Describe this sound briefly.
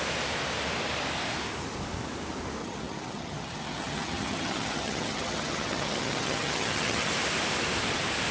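Loud, even rush of falling water from a tall waterfall plunging into a rocky pool.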